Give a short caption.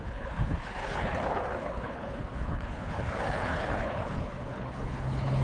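Wind rushing over the microphone of a road bike at speed, with road and tyre noise underneath.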